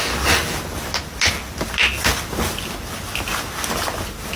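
A few short, sharp clicks bunched together around the middle, over a faint hiss.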